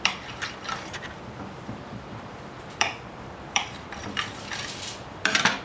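Kitchen knife blade clicking against a glass cutting board as it cuts through bread dough: scattered sharp clicks a second or so apart, then a short clatter just before the end as the knife is laid down on the board.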